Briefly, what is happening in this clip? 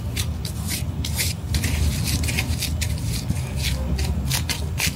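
Gloved hands rubbing and smoothing water-activated FireWrap HRD fiber-and-resin tape wrapped around a tool handle, a continuous crackly, scratchy rubbing as the wet resin is worked into the wrap.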